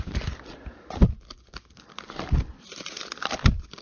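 Brown paper sleeves of 78 rpm records rustling and crinkling as a stack is flipped through by hand, with a few soft knocks as the discs bump together.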